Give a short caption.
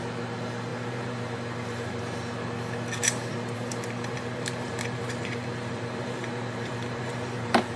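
Light clicks and taps from hands handling metal pump and gearbox parts.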